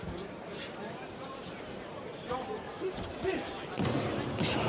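Boxing gloves landing punches at close range: one thud right at the start, then three sharp thuds about half a second apart near the end, over steady arena crowd noise.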